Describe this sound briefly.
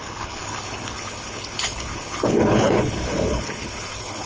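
Plastic spatula stirring a pan of stewed cabbage in sauce.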